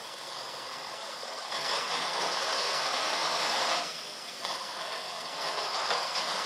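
Scania tow truck's diesel engine running, growing louder in two surges of about two seconds each as it works at pulling a crashed lorry out of a ditch.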